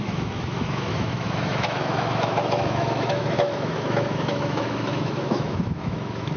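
An engine running steadily in the background, with a few light clicks over it.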